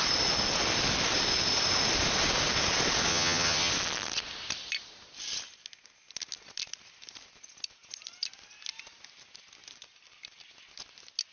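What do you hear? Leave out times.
Electric-motor band sawmill cutting through a fresh linden log: a steady high whine made of many tones.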